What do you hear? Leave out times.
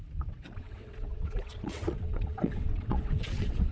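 Wooden boat moving on a river: water splashing and lapping against the hull, with many small knocks and clicks over a low rumble. It starts suddenly.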